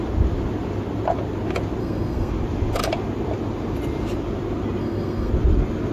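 Handling noise from a hand on a diecast model car and its cardboard box: a few light clicks and taps, and a soft thump near the end, over a steady low hum.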